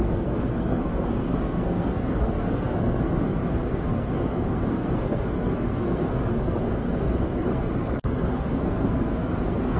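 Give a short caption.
Steady road noise of a car cruising at about 45 to 50 mph, tyre and engine noise heard from inside the cabin.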